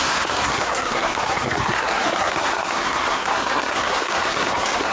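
Steady rain falling on a tent, heard from inside: a dense, even hiss of many small drop hits.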